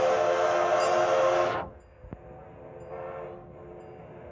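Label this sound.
steam whistle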